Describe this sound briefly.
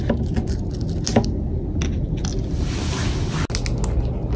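Light clicks and taps as a plastic juice bottle's cap is twisted off and set down on a table.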